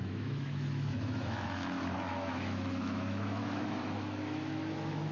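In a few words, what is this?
race car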